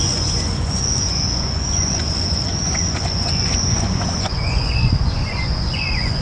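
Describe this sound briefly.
Insects chirring in a steady high drone.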